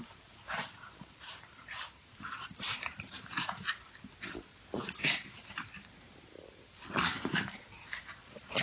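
A Chihuahua and a Pomeranian play-fighting: short, irregular bursts of dog growls and scuffling, loudest about five and seven seconds in.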